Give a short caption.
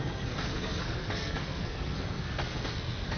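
A freight train of empty open-top coal wagons rolling past close by. The wheels go clickety-clack over the rail joints in a steady rattling rumble.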